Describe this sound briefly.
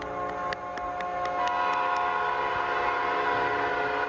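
Locomotive's Nathan P5 five-chime air horn sounding a loud chord in long blasts.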